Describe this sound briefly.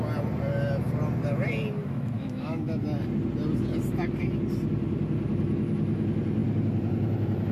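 Steady low engine drone and road noise heard from inside a vehicle's cabin while it cruises along a highway.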